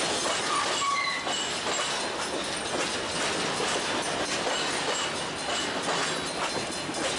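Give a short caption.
Freight train of covered hopper cars rolling past: a steady rumble and clatter of steel wheels on the rails, with a brief faint squeal now and then.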